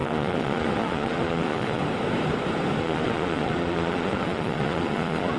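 FlowRider Flow Barrel surf machine: a pumped sheet of water rushing over the riding surface and curling into a barrel wave, with a loud, steady rush.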